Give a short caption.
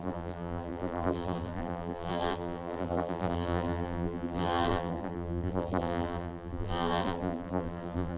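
Sailing catamaran under way: a steady wash of water and wind.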